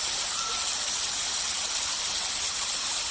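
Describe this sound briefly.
Steady rushing water.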